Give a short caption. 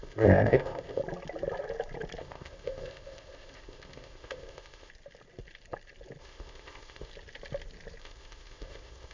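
Sea water sloshing and splashing around a camera held at the surface.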